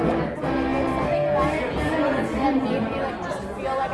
Broadway St., Boulder, CO - Woodbar Speakeasy
This is an upload of the Speakeasy in Boulder Colorado on the Hill